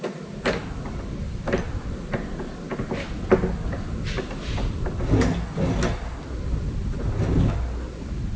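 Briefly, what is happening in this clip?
Irregular knocks and clanks of metal parts being handled and fitted during rear-end and hub assembly.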